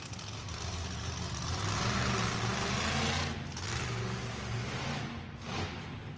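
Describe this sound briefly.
Monster truck engine running loud and revving up and down as the truck drives across the arena floor.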